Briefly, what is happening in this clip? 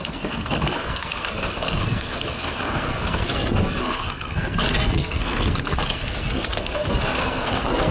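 Polygon Siskiu D5 mountain bike descending a dirt trail: wind noise on the microphone and tyres running over the ground, with frequent short knocks and rattles as the bike hits bumps.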